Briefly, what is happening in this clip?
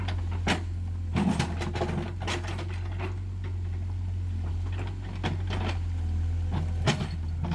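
Excavator engine running with a steady low drone, while the bucket scrapes and moves rocks, giving frequent sharp knocks and clatters at irregular intervals.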